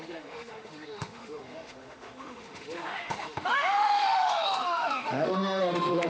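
Men's voices calling over a volleyball rally, with two sharp smacks of the ball being struck, then a loud, drawn-out shout just after the middle as the point is won.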